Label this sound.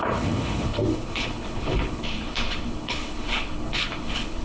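dishes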